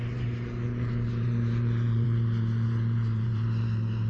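Light propeller airplane flying by, its engine running with a steady low even tone.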